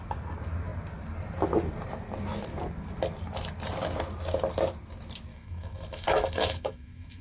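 Stone and turquoise bead necklaces being rummaged through and lifted out of a wooden drawer: scattered small clicks and clinks of beads knocking together, with rustling, and a louder clatter of beads near the end.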